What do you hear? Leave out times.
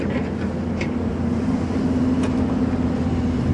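Hyundai crawler excavator's diesel engine running steadily under hydraulic load while clearing brush and stumps.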